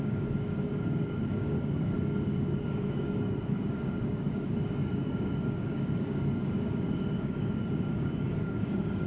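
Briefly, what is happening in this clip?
Cabin noise inside a Boeing 767-300 airliner in flight: a steady jet engine drone and rush of air.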